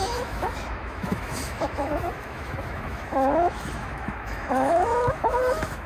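Backyard hens clucking: a handful of short calls that rise in pitch, the loudest about three and four and a half seconds in.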